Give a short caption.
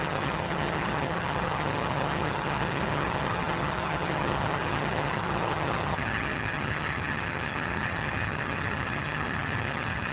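Diesel railcars idling in a station. Close to a KiHa 40-series railcar's cab, its original JNR-era DMF15HSA diesel engine gives a loud, low idle.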